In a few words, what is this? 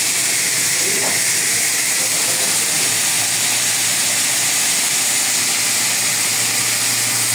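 gas burner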